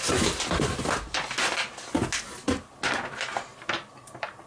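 Handling noises: rustling packaging and a run of knocks and clicks as metal food tins are lifted out of a parcel and handled, dying away near the end.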